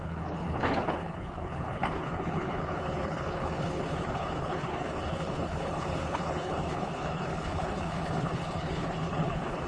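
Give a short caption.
Caterpillar excavator's diesel engine running steadily while its demolition jaws break up a building.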